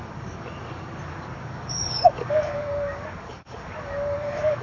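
Siberian husky whining twice, each time a quick rising note joined to a held, thin whine, over a steady rumble of wind on the microphone.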